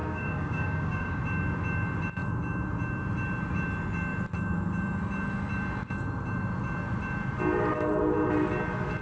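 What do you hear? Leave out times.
Train horn blowing a chord.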